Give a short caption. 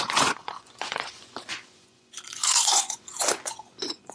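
Doritos tortilla chips crunched close to the microphone.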